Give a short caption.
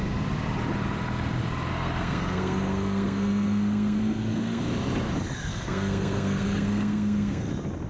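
A pickup truck being driven, heard from inside the cab: steady engine and road noise.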